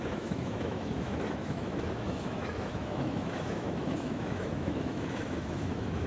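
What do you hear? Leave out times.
Double-stack intermodal freight cars rolling past at speed close by: a steady, loud rumble of steel wheels on the rails, with the clickety-clack of wheels over rail joints.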